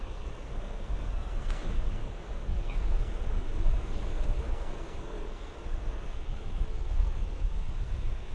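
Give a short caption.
Wind buffeting the microphone: a loud, gusty low rumble that fluctuates throughout.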